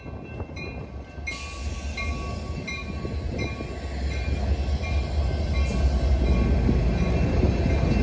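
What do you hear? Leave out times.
Freight locomotive horn on a CSX intermodal train.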